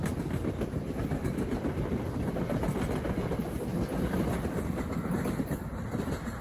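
NJ Transit passenger coaches rolling past close by at speed, their wheels clattering over the rail joints in a steady rumble that eases a little near the end as the cab car goes away.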